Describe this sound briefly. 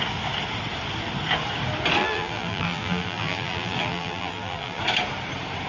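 Diesel excavator and dump truck engines running steadily, with irregular clanks and knocks as the excavator bucket tips rocky soil into the steel dump truck bed.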